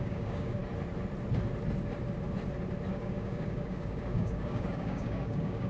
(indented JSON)
{
  "title": "Porto, R.do Infante Dom Henrique - Electrico",
  "date": "2010-10-16 11:55:00",
  "description": "old tram line 1",
  "latitude": "41.14",
  "longitude": "-8.62",
  "altitude": "19",
  "timezone": "Europe/Lisbon"
}